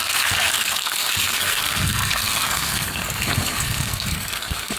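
Water pouring out of an open hatch in a washing machine tipped on its side, splashing onto rock; the flow is strongest at first and gradually thins out.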